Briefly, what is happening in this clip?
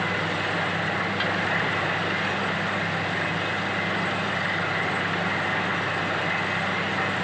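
Truck-mounted borewell drilling rig running steadily while drilling.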